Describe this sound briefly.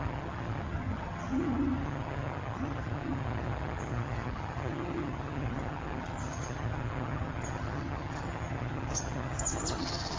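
A dove cooing: low, wavering rise-and-fall coos repeated many times, over a steady low outdoor rumble.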